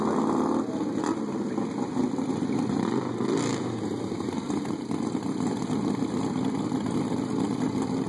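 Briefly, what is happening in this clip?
Harley-Davidson V-twin drag motorcycles idling and revving at the starting line.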